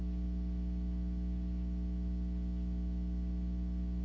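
Steady electrical mains hum with a faint hiss, picked up through the microphone and sound system while no one speaks.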